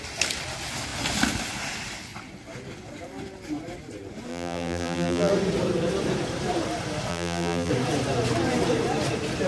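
Crowd of many people talking and calling out at once, growing louder about halfway through.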